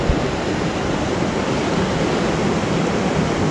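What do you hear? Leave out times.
Steady rush of ocean surf washing against a rocky shoreline, mixed with wind buffeting the microphone.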